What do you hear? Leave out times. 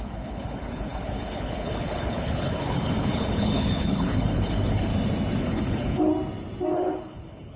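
TT-class diesel locomotive TT132 running light engine past at speed.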